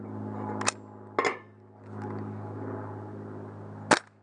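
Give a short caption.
WE ACR gas blowback airsoft rifle firing semi-auto on propane: sharp cracks with the bolt cycling, about five shots spaced irregularly, the last two the loudest.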